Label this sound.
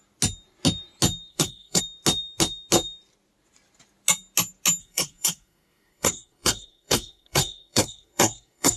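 hammering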